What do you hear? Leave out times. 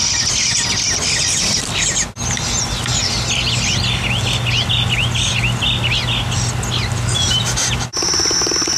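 Birds chirping and calling over a steady high-pitched insect buzz.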